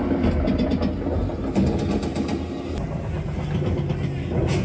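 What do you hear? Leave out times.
Low, steady engine-like rumble that shifts in pitch, with scattered sharp knocks.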